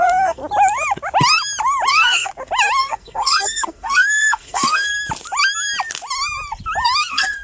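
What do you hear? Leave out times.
A litter of newborn shepherd puppies whining and squealing.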